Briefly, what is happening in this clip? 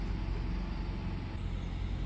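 Docklands Light Railway train at the platform with a low steady rumble.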